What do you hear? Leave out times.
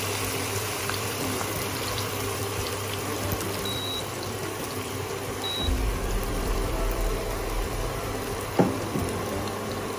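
Cornflour-coated snake gourd pieces sizzling as they deep-fry in hot oil.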